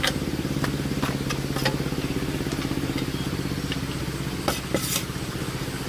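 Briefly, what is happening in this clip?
Scattered clinks and knocks of a metal cooking pot and its lid and of bamboo sticks being handled at an open fire pit.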